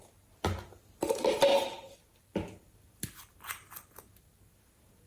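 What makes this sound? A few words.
plastic handling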